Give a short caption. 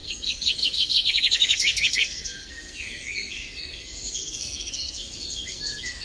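Several small birds chirping and singing in a dawn chorus, with short whistled phrases throughout.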